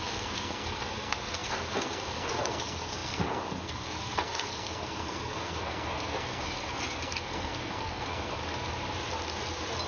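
Skewered freshwater eel sizzling over a bamboo charcoal fire: a steady hiss with scattered crackles and pops from the coals.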